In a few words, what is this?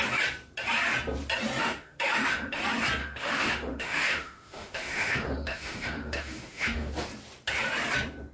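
plastering trowel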